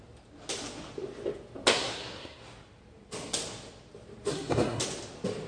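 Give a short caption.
Steel clamp parts knocking and clinking together as they are handled and fitted by hand on a workbench.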